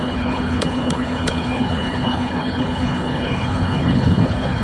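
Steady engine drone of an inter-island car ferry under way, a low hum with a few thin, steady higher tones over it. Three sharp clicks come in the first second and a half, and a deeper rumble builds near the end.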